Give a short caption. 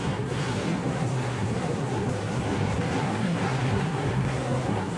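A youth percussion group's snare drums and larger drums played together in a dense, continuous drumming with no single strokes standing out.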